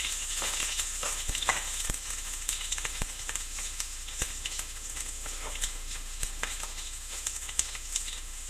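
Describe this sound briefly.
Sliced onions sizzling in hot olive oil in a pan: a steady hiss with many sharp crackles and pops, and a spatula stirring and scraping through them.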